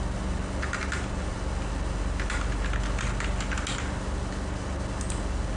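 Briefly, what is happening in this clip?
Computer keyboard typing, faint: scattered key clicks in short runs, over a low steady hum.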